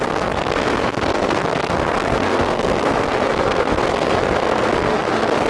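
Wind rushing over the microphone of a moving motorcycle, a loud steady rush with constant rough buffeting, with road and vehicle noise underneath.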